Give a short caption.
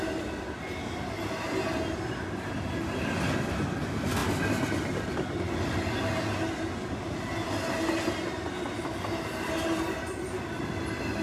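CSX double-stack intermodal train rolling past, its well cars' wheels clicking irregularly over the rail joints under a continuous rumble. A faint steady whining tone runs underneath.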